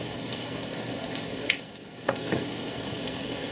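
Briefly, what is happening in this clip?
Thin-sliced steak sizzling in a frying pan, over the steady hum of a range-hood fan.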